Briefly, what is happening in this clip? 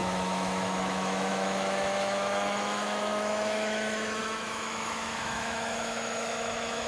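Radio-controlled scale Eurocopter EC-120B model helicopter running in flight, its engine and rotors making a steady high whine.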